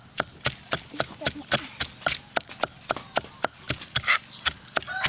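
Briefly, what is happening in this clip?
Wooden pestle pounding shredded grilled chicken in a stone mortar.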